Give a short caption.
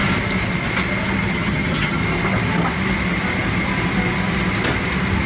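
Steady hum of a Boeing 777-300ER airliner cabin. Over it, plastic-wrapped amenity items crinkle and give a few sharp taps as they are handled and set down on the tray table.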